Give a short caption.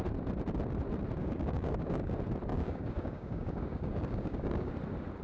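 Heavy wind buffeting the microphone of a camera on a moving vehicle, a steady low rumble of rushing air.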